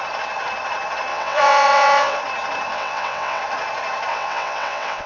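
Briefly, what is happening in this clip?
Sound-fitted model Class 40 diesel's simulated English Electric engine running steadily through the model's small speaker.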